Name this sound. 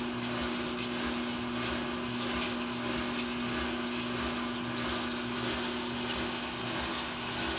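washing machine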